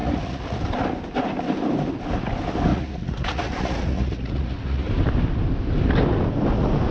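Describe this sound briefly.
Wind buffeting the microphone on a fast downhill run on snow: a steady low rumble, with the hiss and scrape of edges sliding over packed snow underneath.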